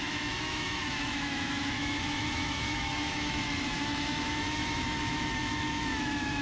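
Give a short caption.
FPV racing drone's brushless motors and propellers whining steadily at cruising throttle, picked up close by the GoPro on board. The pitch wavers slightly as the throttle shifts, over a constant rushing noise.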